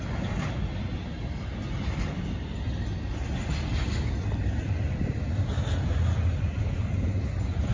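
Union Pacific intermodal freight train's container well cars rolling past: a steady low rumble of wheels on rail, with faint brief clicks now and then.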